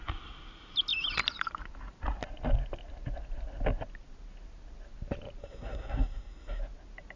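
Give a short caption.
Handling noise from a handheld phone camera being moved about: irregular knocks, clicks and scraping rustles over a steady low rumble.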